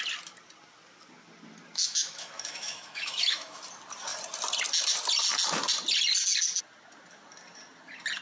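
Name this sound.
bird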